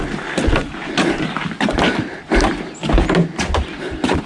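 Footsteps of people walking along a path: short, sharp footfalls a little more than once a second, uneven in spacing.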